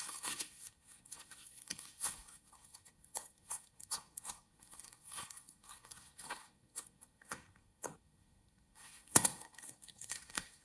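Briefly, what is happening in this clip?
Slime and clay being squeezed and pulled apart by hand close to the microphone, giving many small sticky crackles and pops.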